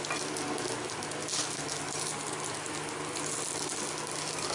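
Semolina-and-vegetable batter pancake sizzling in butter in a nonstick frying pan: a steady crackling hiss as the just-flipped side fries.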